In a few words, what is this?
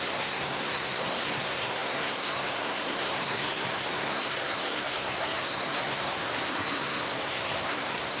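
floodwater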